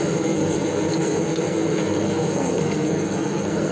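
Hot oil sizzling steadily as khasta pastries deep-fry in a kadhai.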